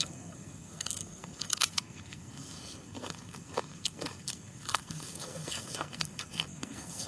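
A person chewing and biting into charred tandoori chicken, with small irregular crunching clicks.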